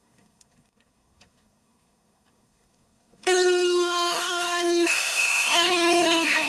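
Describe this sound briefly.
A small bench band saw runs and cuts a pale wooden block.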